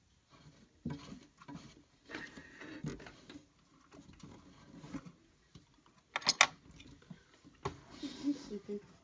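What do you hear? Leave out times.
Irregular rustling of fluffy paper hamster bedding being handled, with scattered light clicks and knocks and a couple of louder bursts.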